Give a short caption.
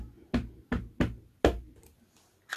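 Rubber stamp being tapped repeatedly onto an ink pad to ink it.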